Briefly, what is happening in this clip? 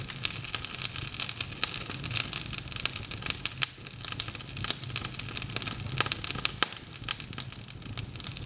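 Wood log fire in an open fireplace crackling.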